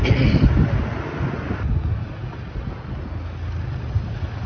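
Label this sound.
truck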